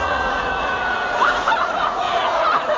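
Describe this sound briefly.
Several teenagers laughing at once, mocking and jeering.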